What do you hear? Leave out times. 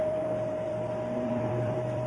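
Steady machinery hum aboard the vessel.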